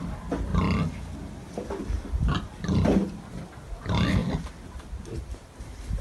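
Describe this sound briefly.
A dozen or so short, low calls from a farmyard animal, coming in quick pairs and clusters.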